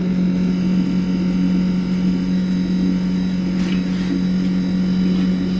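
Keurig single-serve brewer running through its brew cycle, heating and dispensing water with a steady hum.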